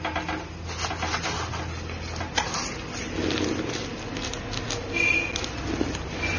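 Cardboard retail box and packing paper being handled during unboxing: light rustling and small scattered clicks, one sharper click about two and a half seconds in, over a faint low hum.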